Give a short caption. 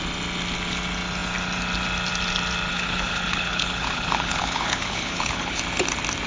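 Single-serve hot-water brewer pumping hot water into a paper cup: a steady pump hum under the trickle of water filling the cup.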